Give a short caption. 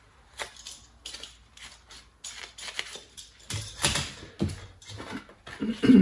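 Bench handling sounds while old thermal paste is wiped off a laptop heat sink: a paper tissue rustling and being crumpled, with irregular light clicks and taps of the tool and metal heat sink against the laptop chassis.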